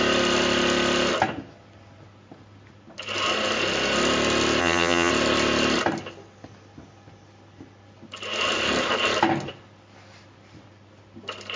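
Industrial lockstitch sewing machine (a plain sewer) sewing a twin-needle top stitch round a knit hem. It runs in four spells of steady stitching, each a second or three long, stopping briefly between them; the third spell is the shortest.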